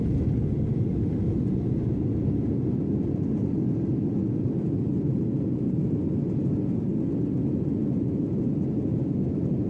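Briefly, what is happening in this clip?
Jet airliner cabin noise while rolling down the runway after touchdown: a loud, steady low rumble of the engines and the wheels on the tarmac.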